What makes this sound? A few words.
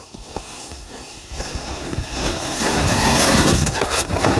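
snowboard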